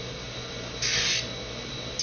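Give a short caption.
Shop sanding machine with a spinning sanding drum running steadily.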